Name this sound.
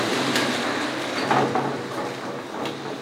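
garage door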